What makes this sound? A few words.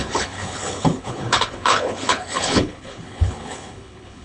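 plastic packaging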